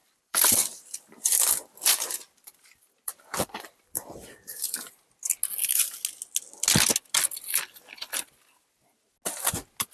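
Dry branches and brushwood rustling and crackling in irregular bursts as they are handled and pushed into place; the loudest crackle comes about six and a half seconds in.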